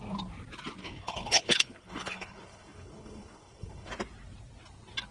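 Scattered light metal clicks and knocks as tools and a measuring instrument are handled against a workpiece clamped on a milling machine table, the sharpest a few around a second in and one about three and a half seconds in, over a faint steady hum.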